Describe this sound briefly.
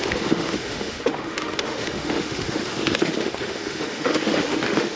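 Enduro mountain bike descending a rough trail: knobby tyres rumbling over dirt, roots and rocks, with constant clattering and knocking from the chain and frame.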